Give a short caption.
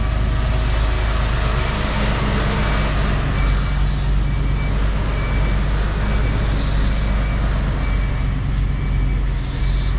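Semi-truck tractor unit's engine running with a steady low rumble.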